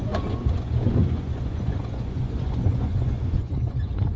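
Side-by-side UTV driving over rough ground: a steady low engine rumble with scattered knocks and rattles from the vehicle body.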